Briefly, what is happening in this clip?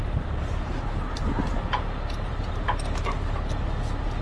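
Heavy diesel tow truck engine idling steadily, with scattered light clinks of a steel tow chain being handled.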